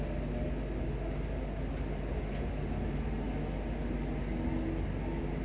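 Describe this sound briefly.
Interior of a ScotRail Class 334 electric multiple unit under way: a steady rumble of wheels on the track, with an electric motor whine that climbs slowly in pitch as the train picks up speed.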